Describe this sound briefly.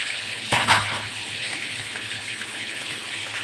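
Chicken pieces frying in hot oil in a pan, a steady sizzle, with a few scattered clicks and knocks of tongs against the pan.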